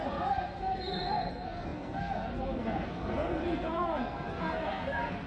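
Babble of many overlapping voices calling out in a large, echoing tournament hall, with no single voice standing out.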